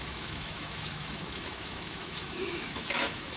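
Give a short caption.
Chopped onions and tomatoes sizzling steadily in oil in a kadhai.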